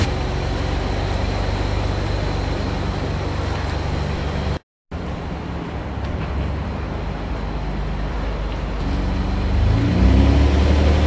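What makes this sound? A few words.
car engine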